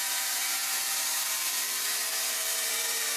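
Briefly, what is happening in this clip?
A 220-volt electric abrasive cut-off saw runs and grinds through a steel tube, throwing sparks.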